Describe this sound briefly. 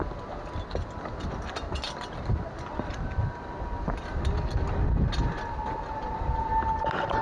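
A person walking down stone steps on a forest trail: irregular footfalls with scattered clicks and knocks.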